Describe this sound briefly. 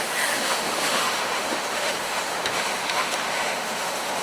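A horse's hoofbeats in soft sand arena footing, with indistinct voices in the background.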